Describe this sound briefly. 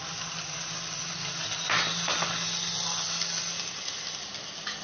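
Steady hiss of room noise with a low hum, broken by a few sharp knocks and clicks from handling.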